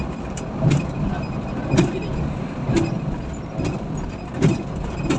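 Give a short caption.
Cabin noise of an intercity coach cruising: a steady engine and road rumble.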